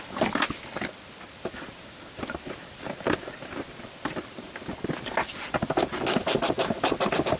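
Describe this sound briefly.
Small DC gear motor on a variable speed controller running, its whine gliding up as it speeds up and down as it slows.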